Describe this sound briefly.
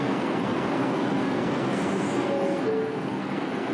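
NYC Subway R142 train running on the rails with a loud, steady rumble.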